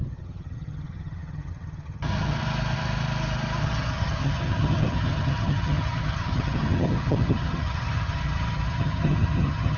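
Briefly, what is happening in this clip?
Small engine of a walk-behind cultivator running steadily as it works the soil between crop rows.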